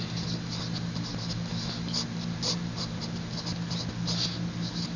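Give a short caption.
Pen writing on paper: a run of quick, faint, irregular scratches as words are written out, over a steady low hum.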